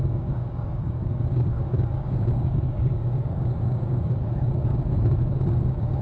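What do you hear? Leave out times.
Steady, loud low rumble that hardly changes.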